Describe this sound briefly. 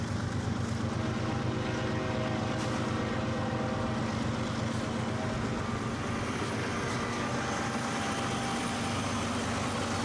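Diesel locomotives of a BNSF freight train running loud and steady, their engines holding a constant low drone.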